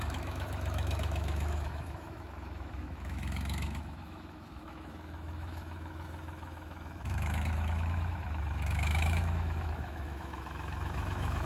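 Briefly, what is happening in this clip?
Swaraj 742 NXT tractor's diesel engine running with a steady low note.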